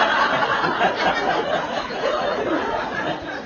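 Audience laughing and chuckling, loudest at the start and easing off a little into murmured chatter after about a second.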